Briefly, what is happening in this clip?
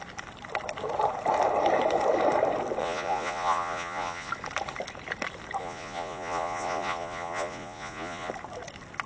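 Water heard from underwater in shallow water.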